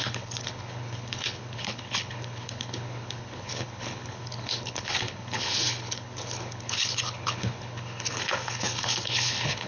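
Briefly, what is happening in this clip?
Backing liner being picked up with a pointed tool and peeled off double-sided adhesive strip on cardstock: scattered short scratches, clicks and brief peeling rips, with paper handled between them. A steady low hum runs underneath.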